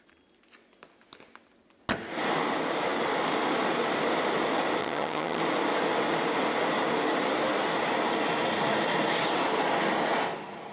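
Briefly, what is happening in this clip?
Beam central vacuum drawing air through a toe-kick floor inlet: a click.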